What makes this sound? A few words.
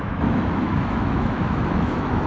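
outdoor ambience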